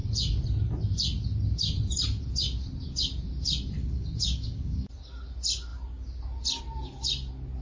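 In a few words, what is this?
sparrow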